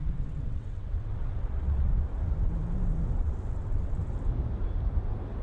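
Distant jet airliner rolling out on the runway just after touchdown, its engines a steady low rumble.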